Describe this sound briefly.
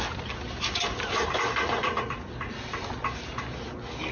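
Baby raccoons being pulled from a roof cavity: scattered clicks and rustling of nest material being handled.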